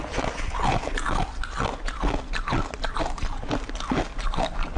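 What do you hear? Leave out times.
Ice frozen with basil seeds bitten and crunched close to the microphone, in sharp, separate bites.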